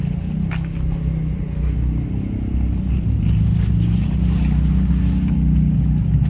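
A motor engine running steadily at a low pitch, growing a little louder about halfway through, with a few brief clicks and rustles over it.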